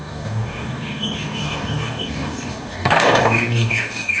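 Small birds chirping on and off, and about three seconds in a single sharp knock, the loudest sound, as the mower's height-adjustment bar and its parts are handled.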